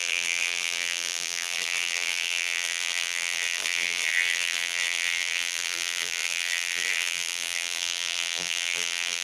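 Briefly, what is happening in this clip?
Rohu fish pieces sizzling as they fry in hot oil in a metal kadai, with a metal spatula scraping and clinking against the pan as the pieces are turned.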